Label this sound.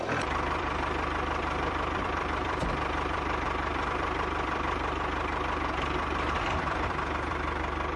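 tractor engine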